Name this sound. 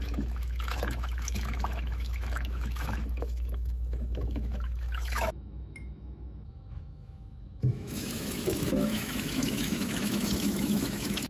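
water tap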